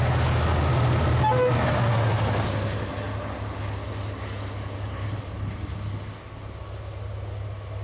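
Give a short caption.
GM 071 class diesel locomotive running light engine past at speed.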